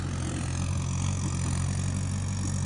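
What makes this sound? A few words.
tractor engine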